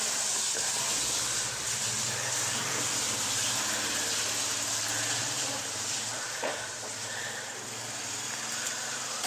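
Steady high hiss with a low hum under it, and a few faint clicks, the clearest about two-thirds of the way through.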